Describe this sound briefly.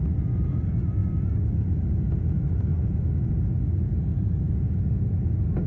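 Cabin noise of a Boeing 777-300 taking off, heard from a window seat over the wing: the jet engines at takeoff thrust make a loud, steady low rumble.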